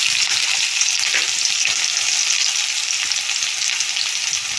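Chopped onion frying in hot mustard oil with cumin seeds in a kadai: a steady sizzle with many small crackles.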